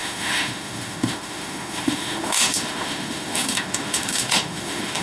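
Small sharp clicks and taps of a take-up spool and film being seated into the open back of an Exakta EXA 1a film camera, a handful of them, the strongest about two and a half seconds in.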